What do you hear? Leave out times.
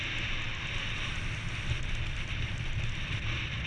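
Steady wind rush and tyre noise from a mountain bike riding along a paved road, picked up by a bike-mounted action camera, with a low rumble under a constant hiss.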